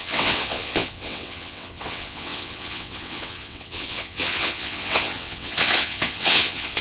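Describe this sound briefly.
Thin clear plastic bag crinkling and crackling as hands handle it and pull it open around a plastic blister tray, with many sharp crackles throughout.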